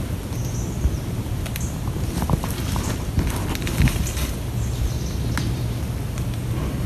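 Moose browsing close by: rustling leaves and small twig snaps, with a single thump about three and a half seconds in.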